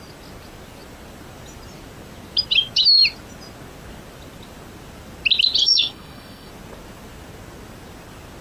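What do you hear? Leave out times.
European goldfinches calling.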